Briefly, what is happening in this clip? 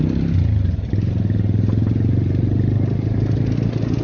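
Motorcycle engine running while riding along a rough dirt road, its note easing off and picking up again several times as the throttle is worked.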